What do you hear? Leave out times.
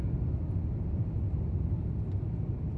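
Jet airliner taxiing, heard inside the cabin: a steady low rumble from the turbofan engines at low power as the plane rolls along the taxiway.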